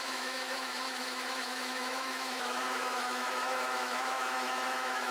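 Blendtec blender running at high speed, puréeing raw pumpkin seeds and cashews in water into a smooth milk: a steady motor whine that winds down at the very end.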